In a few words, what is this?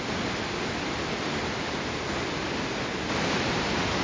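waterfall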